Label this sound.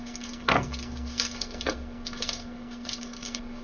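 wrapper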